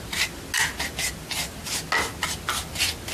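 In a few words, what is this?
trowel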